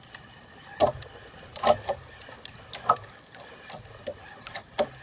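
Water slapping against the hull of a small outrigger boat in irregular sharp knocks, over a faint steady hiss.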